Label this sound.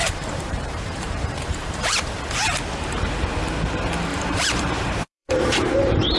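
zipper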